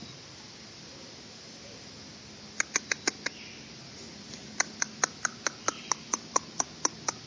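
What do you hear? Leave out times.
Two runs of sharp clicks against a quiet background.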